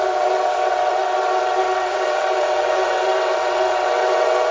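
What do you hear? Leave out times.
Steam locomotive whistle held in one long, steady blast of several tones together.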